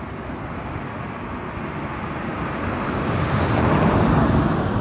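Cicadas droning steadily in a high band, under a broad rushing swell of noise that builds over a few seconds, peaks near the end and fades.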